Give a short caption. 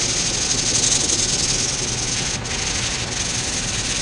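Sandpaper, 180 grit, rubbed by hand in small circles over body filler on a van's sheet-metal roof.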